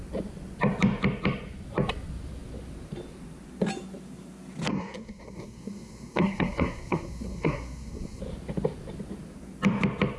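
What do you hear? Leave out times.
Chef's knife slicing through onions and button mushrooms and knocking on a plastic cutting board.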